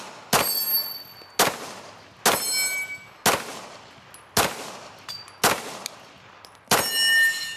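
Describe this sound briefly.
9mm Glock 17 Gen 1 (P80 replica) pistol fired in a string of shots, with steel targets ringing as the hits land.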